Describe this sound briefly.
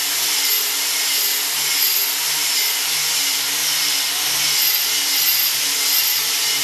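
An electric power tool running steadily: a continuous whir with thin high whines over it.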